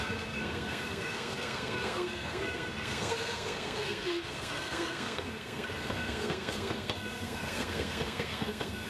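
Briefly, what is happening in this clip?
A loaded coal train's cars rolling past close by: steady rumble and clickety-clack of steel wheels over the rail joints, with thin high ringing tones running over it.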